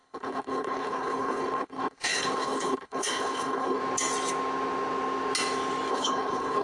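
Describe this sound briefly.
Metal utensil clinking and scraping against a stainless steel saucepan as thick tapioca starch paste is scraped out of it.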